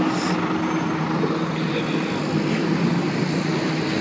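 A city bus engine running with a steady low hum, over the general noise of street traffic.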